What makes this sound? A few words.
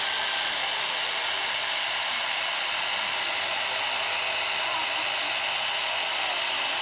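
CNC router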